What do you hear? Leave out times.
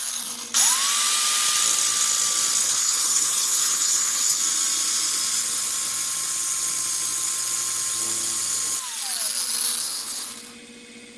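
Angle grinder with a flap disc grinding the rim of a steel hole saw spinning in a wood lathe: a steady harsh hiss of metal grinding over the grinder motor's high whine and the lathe's lower hum.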